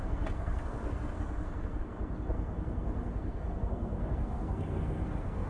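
Bajaj Pulsar 220F single-cylinder motorcycle being ridden, its engine running under a steady rush of wind on the microphone. A short high chirp sounds near the end.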